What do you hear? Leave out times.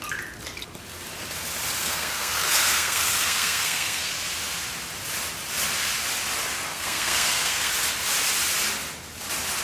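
Sponge scrubbing hard across a stone slab.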